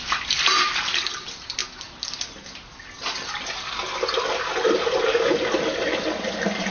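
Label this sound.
water tap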